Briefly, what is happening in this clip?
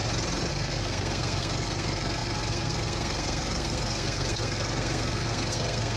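Tractor engine running steadily while a Varmo 600 silage cutter works into the silage in a silo, with a few sharp clicks.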